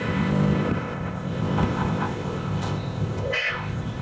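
Steady road-traffic noise with a low engine hum. A vehicle horn gives one short, loud toot near the end, and two sharp clicks come earlier.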